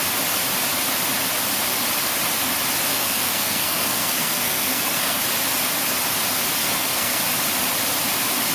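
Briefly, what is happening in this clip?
Small waterfall on a river tributary, water splashing down two rocky cascades into a pool, making a steady, unchanging rush.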